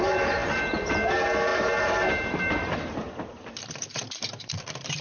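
Toy train running past: a short horn toot at the start and a longer one of about a second a little after, over rattling wheel clatter that dies down about three seconds in.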